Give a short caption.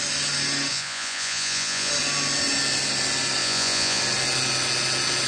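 Small angle grinder with a small cutting disc cutting a curved line through sheet steel.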